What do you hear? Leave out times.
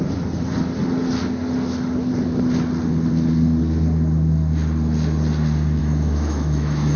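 Dash 8 Q300's twin Pratt & Whitney Canada PW123 turboprops at takeoff power through the takeoff roll and lift-off.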